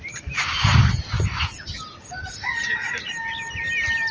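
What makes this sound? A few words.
bird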